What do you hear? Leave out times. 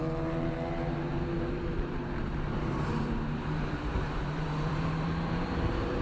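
Kawasaki Z900 inline-four engine heard from the rider's seat while riding at highway speed.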